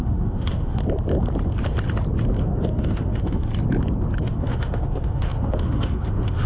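Car driving slowly on a wet gravel road in heavy rain, heard from inside the cab: a steady low rumble of tyres and engine under a dense, irregular patter of raindrops hitting the windshield and roof.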